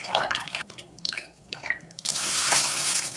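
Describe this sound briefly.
Gloved hand washing raw chicken wings in a glass bowl of floured water.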